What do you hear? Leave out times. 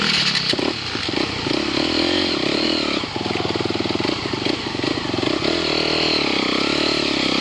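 Enduro motorcycle engine running, heard from on the bike, the throttle rising and falling as it rides a rough trail.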